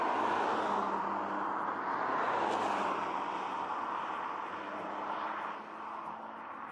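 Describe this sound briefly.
Ford Puma ST with a 1.5-litre turbocharged petrol engine driving past.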